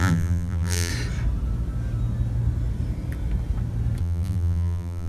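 A person's breathy exhales, one right at the start and a sigh-like breath about a second in, over a steady low hum.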